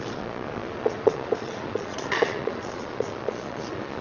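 Marker pen writing on a whiteboard: a string of faint, short squeaks from the tip as the numbers and letters are written.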